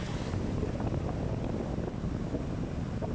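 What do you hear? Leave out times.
Wind buffeting the microphone over surf.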